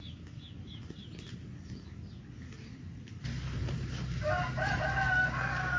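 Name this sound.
rooster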